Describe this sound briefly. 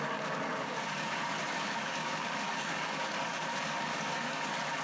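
Kadıoğlu CKS80 walnut huller running: its electric motor spins the perforated grater drum as walnuts tumble and scrape against the rasp under a water spray, stripping their green hulls. The sound is steady.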